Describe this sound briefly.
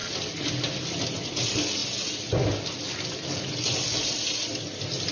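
Kitchen tap running into a stainless steel sink, the stream splashing over hands and a mesh strainer of sea pineapples as they are rinsed, with a couple of louder knocks.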